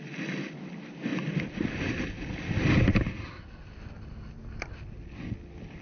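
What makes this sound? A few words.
electric boat motor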